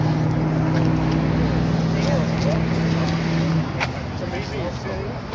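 A vehicle engine running at a steady speed with an even hum, cutting off about three and a half seconds in, under a background of people talking.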